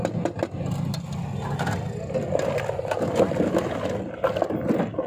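Steel strainer and pot clattering and scraping, with the wet squelch and slosh of falsa berry pulp and juice being strained.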